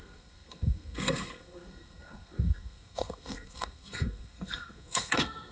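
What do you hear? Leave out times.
DVD player's front-panel buttons clicking and its disc-tray mechanism clicking and buzzing as it tries and fails to eject.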